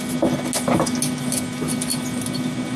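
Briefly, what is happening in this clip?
Scattered small metallic clicks and taps as the lock parts of an antique pepperbox pistol are worked with a screwdriver and handled.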